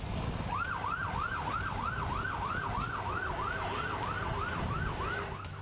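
Police vehicle siren in a fast yelp, its pitch rising and falling about three times a second, starting about a second in, over low street noise.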